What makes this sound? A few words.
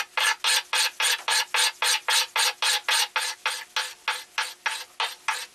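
file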